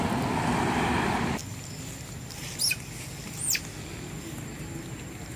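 A steady rushing outdoor noise cuts off abruptly after about a second and a half. Then come two short, high-pitched squeaks about a second apart, each sweeping quickly down in pitch.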